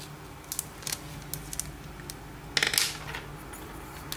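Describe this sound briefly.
Coloured pencil tip tapping and scratching on a grainy paper sheet while dotting in colour.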